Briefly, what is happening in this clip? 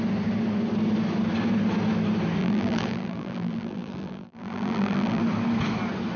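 A pack of saloon stock cars racing round the oval, their engines running together in a steady loud drone.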